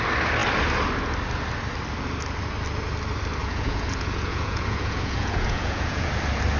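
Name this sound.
traffic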